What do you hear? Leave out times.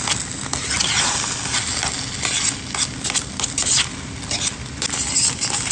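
Scrambled eggs sizzling in hot oil in a small camping frying pan while chopsticks stir and scrape through them.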